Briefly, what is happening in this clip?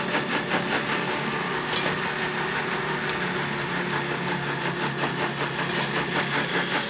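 Countertop blender running full of a thick cashew and pimento cheese sauce: a steady motor hum with a fast churning pulse.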